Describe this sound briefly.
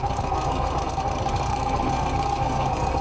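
VW T2 bus's 1600 cc air-cooled flat-four engine idling steadily, running again after seven years standing.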